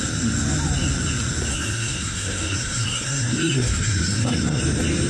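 Crickets chirping in a steady chorus with a regular high pulse, over faint distant voices.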